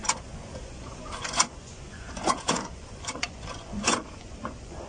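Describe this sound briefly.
Scattered sharp clicks, several in quick clusters, as the push button on an L&T EM101+ single-phase electricity meter is pressed to scroll through its display readings.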